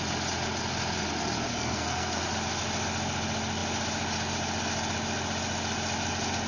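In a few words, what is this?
tractor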